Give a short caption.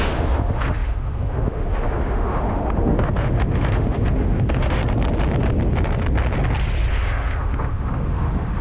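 Wind rushing over the camera microphone in flight under a speed wing: a loud, steady low rumble.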